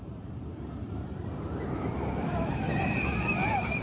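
Bolliger & Mabillard flying coaster train (Manta) rushing past low over the water, its wheels rumbling on the steel track and growing louder over the last two seconds, with riders' screams over it.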